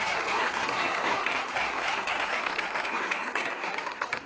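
Audience applauding, a dense patter of many hands clapping that starts to die away near the end.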